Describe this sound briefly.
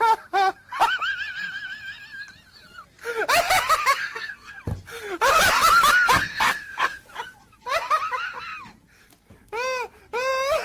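Loud human laughter in a series of bursts with short pauses between, each burst a run of quick 'ha-ha' pulses.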